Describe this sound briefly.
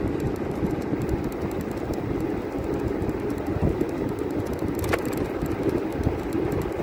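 Steady rumble of road and wind noise from a moving vehicle travelling along a road, with a couple of faint clicks.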